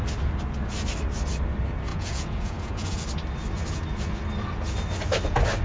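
Hands handling a wooden bowl, with faint rubbing and scraping of wood against the paper-covered bench over a low steady hum. A single sharp knock comes near the end.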